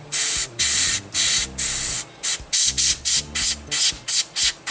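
Gravity-feed airbrush spraying paint in on-off bursts of hissing air as the trigger is pulsed to lay down small splotches. The bursts get shorter and quicker about two seconds in, roughly three a second.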